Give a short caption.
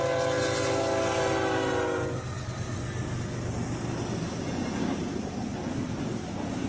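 BNSF freight locomotive's horn sounding four blasts, long, long, short, long (the first somewhat shorter), the grade-crossing signal, over a growing diesel rumble as the train approaches.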